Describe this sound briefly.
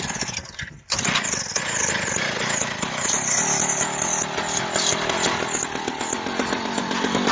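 Jiffy gas-powered ice auger engine pull-started: two short pulls.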